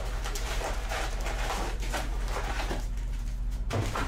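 Foil trading-card packs rustling and crinkling as they are handled and lifted out of a hobby box, with a soft thump about four seconds in.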